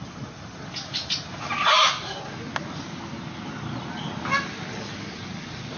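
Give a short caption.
Fowl clucking.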